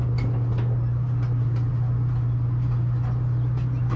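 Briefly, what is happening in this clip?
Miniature park train running steadily: a constant low engine drone with scattered sharp clicks and knocks from the cars rolling over the track.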